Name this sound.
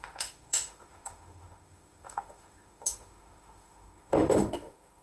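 fork and bowl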